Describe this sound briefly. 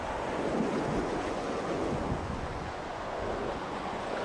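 River whitewater rushing: a steady wash of noise with no pauses.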